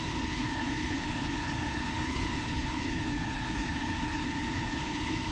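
FPV quadcopter's brushless motors and propellers whining steadily in cruise, picked up close by the GoPro mounted on it. The pitch holds nearly level, with small wavers as the throttle shifts.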